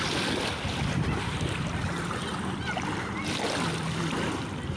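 Small sea waves washing and splashing over a shallow shore, with two louder surges of hiss: one just after the start and one at about three and a half seconds. Faint short chirps sound through the wash.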